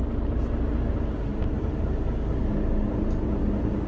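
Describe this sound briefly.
Cabin sound inside a Mercedes-Benz Citaro O530 G articulated bus under way, its engine and running gear going steadily.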